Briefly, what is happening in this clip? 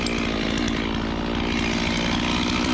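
Gas chainsaw cutting into an oak trunk.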